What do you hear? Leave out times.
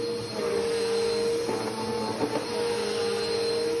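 Upright vacuum cleaner running steadily, its motor giving a constant hum with airflow noise as it is pushed over a rug.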